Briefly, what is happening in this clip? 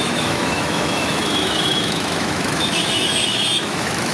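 Road traffic running steadily, with vehicle horns honking several times.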